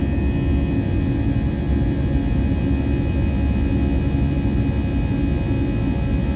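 Airbus A320 jet engine and airflow heard from inside the cabin in flight: a steady, even roar, heaviest in the low rumble, with faint steady high whining tones over it.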